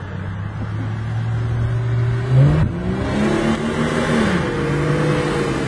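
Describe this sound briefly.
Jeep Cherokee XJ engine running as it crawls over rocks, growing louder as it approaches.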